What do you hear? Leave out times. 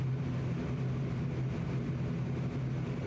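ATR 42-600 turboprop engine and propeller at taxi power, heard from inside the cabin: a steady, even drone with a strong low hum.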